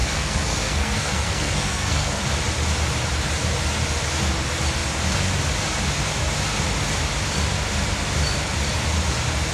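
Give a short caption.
Air bike's fan wheel whooshing steadily as it is ridden, a constant rush of air with a low rumble underneath.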